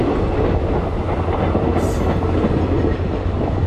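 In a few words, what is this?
train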